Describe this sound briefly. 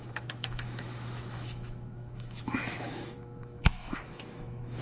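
A long ratcheting torque wrench clicking in quick runs as it is swung back and forth on the main bearing cap bolts of a Detroit Diesel Series 60 engine block. A few sharp clacks stand out.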